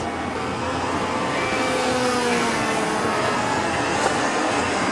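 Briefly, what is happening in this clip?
Engine of a Thunder Tiger Champion-30L radio-controlled model airplane buzzing in flight.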